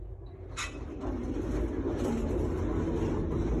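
Old Otis elevator operating: a sharp click just under a second in, then a steady mechanical rumble and rattle that builds and carries on as the car's machinery runs.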